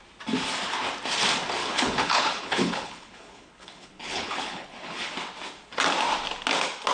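Plastic wrap crinkling and rustling as it is pulled at and picked away from a new oven held in polystyrene packing, in irregular bursts with a louder, sharper flurry near the end.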